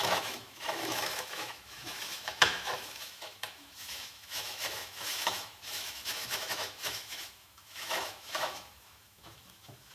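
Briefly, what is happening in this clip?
Rubber-gloved hands rustling and rubbing loose black fibrous shavings as they are pressed into place, in irregular scratchy bursts.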